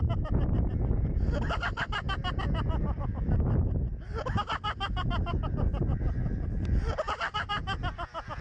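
A man laughing hard in several long bouts of rapid, pulsing laughter, each a couple of seconds long with short breaks between, over a steady low rumble.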